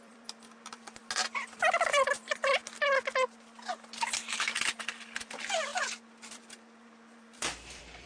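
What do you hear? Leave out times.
Screwdriver driving the spring-loaded corner screws of an AMD Wraith Stealth stock cooler into a motherboard: a run of small metallic clicks and ticks, with several short squeaks that fall in pitch.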